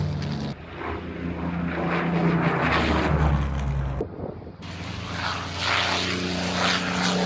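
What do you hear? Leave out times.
Supermarine Spitfires' Rolls-Royce Merlin V12 engines droning loudly as they fly overhead, the pitch sliding down as each one passes.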